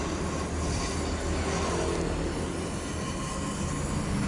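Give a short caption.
Hand-held gas welding torch hissing steadily as filler rod is melted into a patch on a motorcycle muffler, with a steady low hum underneath.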